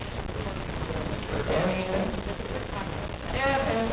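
A young woman laughs into a stage microphone, with brief voices about two seconds in and near the end, over a loud, steady hiss and hum that fills the recording.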